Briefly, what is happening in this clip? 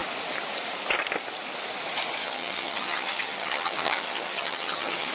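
River water rushing steadily over rocks.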